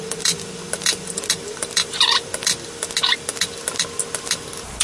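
Irregular sharp metallic clicks and taps, about three a second, as a heated desoldering iron is worked from pin to pin over the solder joints of a circuit board, drawing solder off a chip's pins. A faint steady hum sits under the clicks.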